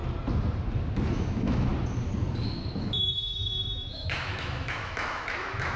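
Basketball bouncing on a hall floor, with repeated sharp bounces and short sneaker squeaks. About three seconds in comes a steady, high, roughly one-second blast of a referee's whistle.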